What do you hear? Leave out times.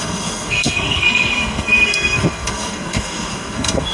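Sharp metal clicks and taps of a screwdriver working at the needle area of a sewing machine, three of them standing out, the last and loudest with a short ring. A steady low traffic rumble lies under them, with two brief high steady tones.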